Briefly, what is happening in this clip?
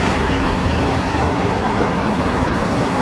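Steady city street traffic noise from road vehicles and streetcars, an even rumble with no distinct events.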